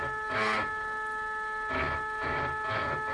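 Stepper motors of a homemade coil winder, the geared spindle stepper and the X-axis stepper, running together in a slow synchronized jog: a steady whine of several pitches with an uneven mechanical noise that swells every half second or so. The geared stepper is a noisy one.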